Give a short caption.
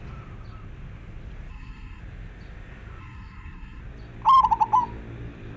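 Zebra dove (perkutut) cooing in a clear, full voice.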